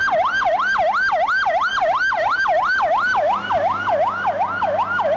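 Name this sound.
rally car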